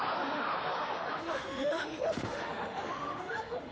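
Several people talking over one another, unclear, with a single short knock a little past halfway.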